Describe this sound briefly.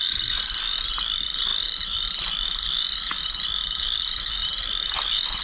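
A dense chorus of chorus frogs: many overlapping rising, grinding trills, each like a fingernail run across the teeth of a stiff comb, going on without a break.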